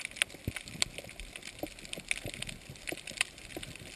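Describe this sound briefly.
Underwater reef sound: a steady scatter of fine crackling clicks with short swells of moving water.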